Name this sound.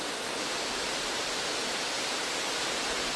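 waterfall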